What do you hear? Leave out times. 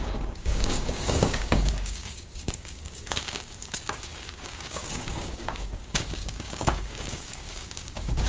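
Hands crushing and crumbling reformed gym chalk: gritty crunching with many small crackles as chunks break and powder falls between the fingers.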